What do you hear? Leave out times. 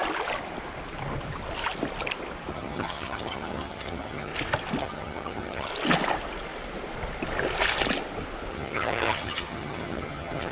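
A person wading through a shallow, rocky river.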